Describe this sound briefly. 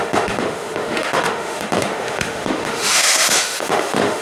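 Firework batteries going off in rapid succession: a dense stream of bangs and crackling.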